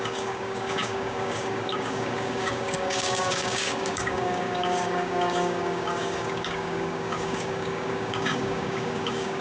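Kitchen knife cutting marinated nilgai meat into chunks on a wooden cutting board: soft wet squishing, with scattered light knocks of the blade on the board and a denser clatter about three seconds in, over a steady hum.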